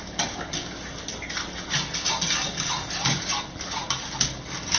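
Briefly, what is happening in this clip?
Dogs eating from stainless steel bowls: wet, clicky chewing and lapping, with the food and tongues working against the metal.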